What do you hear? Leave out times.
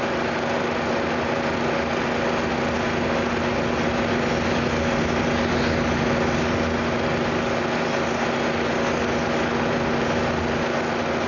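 Engine of a pressure washer running at a steady high speed, a constant droning hum with a hiss over it.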